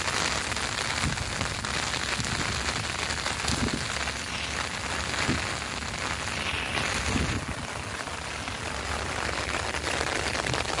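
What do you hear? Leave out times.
Heavy rain falling steadily, with a few dull knocks scattered through it.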